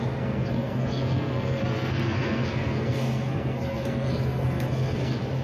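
A large vehicle's engine running steadily with a constant low hum, with faint bird chirps.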